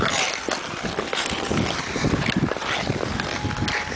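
Ice skate blades scraping and gliding on rough outdoor ice: a steady hiss broken by irregular scrapes and clicks as the skates push off.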